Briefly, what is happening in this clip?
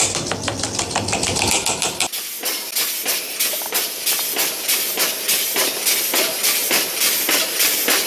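Home-made twin-cylinder compressed-air locomotive chuffing along a narrow-gauge track.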